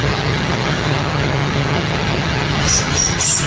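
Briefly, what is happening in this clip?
Fire engine diesel engines running steadily at the scene.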